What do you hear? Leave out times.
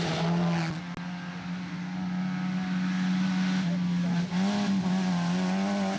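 Rally cars at full throttle passing close one after another, four loud passes in all. The engine note of each climbs and drops sharply through gear changes as it goes by.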